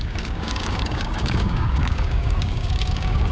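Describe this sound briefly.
Electric bike riding over a bumpy grass trail: wind rumbling on the microphone and tyres rolling, with many small clicks and rattles from the bike.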